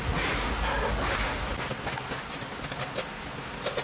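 Scissors cutting through folded fabric: soft cutting strokes in the first second and a half, fainter after that, with a few light clicks of the blades.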